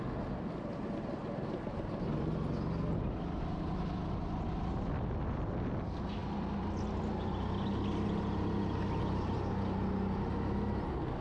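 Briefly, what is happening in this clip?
Go-kart engine heard onboard, running loud and continuously through a lap.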